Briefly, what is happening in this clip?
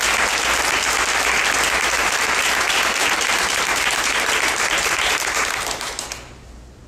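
Audience applause: many people clapping steadily.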